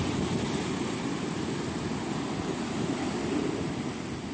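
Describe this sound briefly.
Sea waves breaking and washing up on a beach, with wind buffeting the microphone.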